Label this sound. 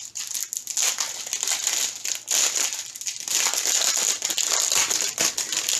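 plastic packaging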